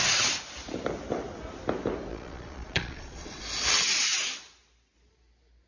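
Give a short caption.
Fireworks going off: two loud hissing bursts, with several sharp cracks between them, over a steady crackling background.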